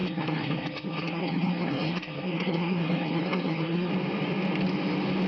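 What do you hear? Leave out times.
Steady road and engine noise of a car driving in city traffic, heard from inside the car.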